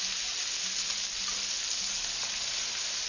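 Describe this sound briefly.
Ground-beef burger patties sizzling in an oiled ridged grill pan.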